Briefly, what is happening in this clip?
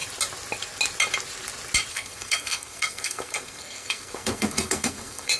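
Yogurt-marinated chicken frying in hot oil in a pan: a steady sizzle with many sharp crackles and spatters.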